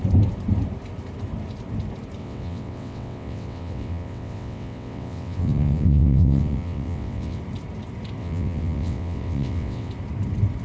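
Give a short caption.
Steady rain falling.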